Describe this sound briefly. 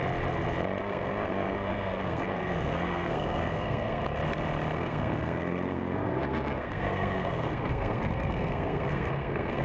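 A 2011 Yamaha YZ450F's four-stroke single-cylinder engine racing on a motocross track, heard on board; the revs rise and fall over and over as the rider accelerates, shifts and rolls off.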